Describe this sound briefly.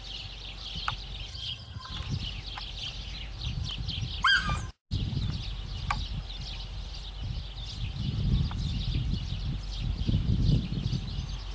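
Many birds chirping densely and continuously over wind rumble on the microphone.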